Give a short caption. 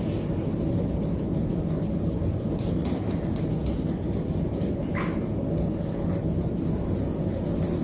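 Grooming scissors snipping a dog's facial fur: a long run of quick, crisp snips, over a steady low hum.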